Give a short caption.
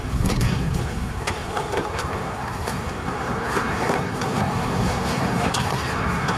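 Handling noise from a hood release cable being fed through the engine bay by gloved hands: scattered light clicks and taps.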